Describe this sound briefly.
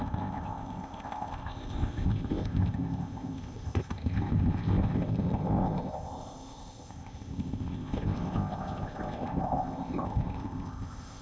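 Scuba diver breathing through a regulator, heard underwater.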